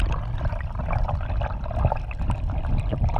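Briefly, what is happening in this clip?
Underwater water noise against a diving camera's housing.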